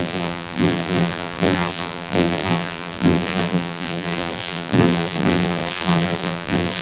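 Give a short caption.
Block pasting brush spreading paste over a length of wallpaper on a wooden pasting table: repeated short brushing strokes and rubs.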